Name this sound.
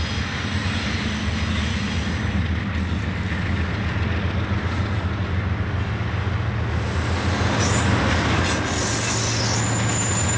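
freight train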